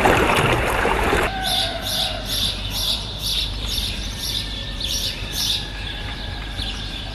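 A rushing noise that cuts off abruptly about one and a half seconds in, followed by a bird chirping over and over: short high chirps about three a second, thinning out near the end.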